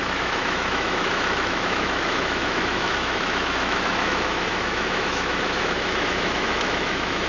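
Heavy diesel construction machinery, an excavator with a dump truck beside it, running steadily: an even, low engine rumble with no clear knocks or changes.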